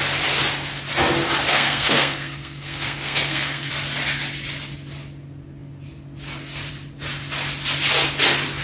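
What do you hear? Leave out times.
Dry coconut palm straw and kindling rustling and crackling as a wood-burning stove fire is lit. It comes in two spells of hissy noise with sharp crackles, with a short lull between them.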